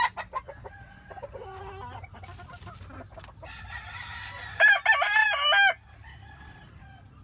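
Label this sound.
rooster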